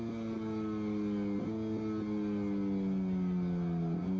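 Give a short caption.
Simulated Ducati motorcycle engine sound from the coaster vehicle's sound generator.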